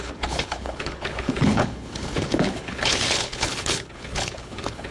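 Papers rustling and things being handled on an office desk, in irregular clicks and rustles, with a heavier knock about one and a half seconds in.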